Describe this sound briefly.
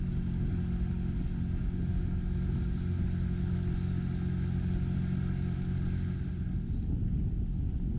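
Outboard motor of a small inflatable boat running at speed through choppy water, with heavy wind rumble on the microphone and water splashing against the hull.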